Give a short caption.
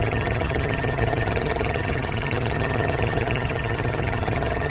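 Fishing boat's engine running steadily: a continuous low drone with a steady hum over it.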